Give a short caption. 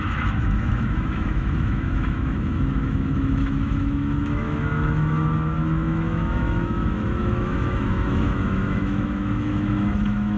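Racing hatchback's engine, loud inside the stripped cockpit at race speed, its pitch rising and falling as it is driven hard.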